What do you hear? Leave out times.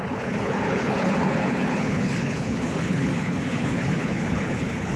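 Freight train of container flat wagons, hauled by a class 441 electric locomotive, rolling past at close range.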